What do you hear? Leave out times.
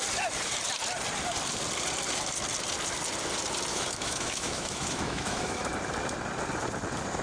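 Loud, steady rushing noise of wind on the microphone and a motorcycle running at speed alongside racing bullock carts.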